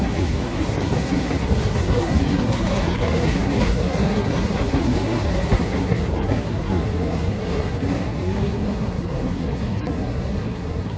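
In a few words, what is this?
freight train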